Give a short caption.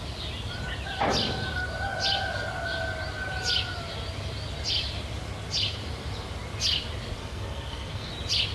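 Birds calling at dawn in the countryside.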